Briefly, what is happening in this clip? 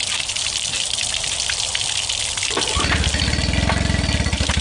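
Garden-hose water gushing and splashing from flushing muffs on an outboard's lower unit, while the recoil starter of a Mercury 8 hp four-stroke outboard is pulled several times.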